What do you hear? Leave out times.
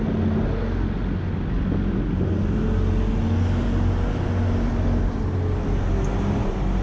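Steady rumble of truck engines and road traffic, with a low engine hum that wavers slightly in pitch.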